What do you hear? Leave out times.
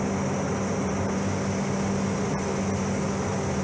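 Steady airflow noise of a spray booth's ventilation fans, a constant hum under an even rushing hiss.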